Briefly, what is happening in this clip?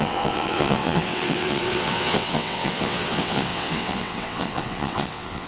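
JR Central electric train accelerating as it passes, its traction-motor whine rising slowly in pitch while the wheels click over the rail joints.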